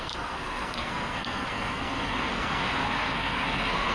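Steady outdoor background noise, an even hiss that grows slightly louder, with a few faint short high chirps in the first second and a half.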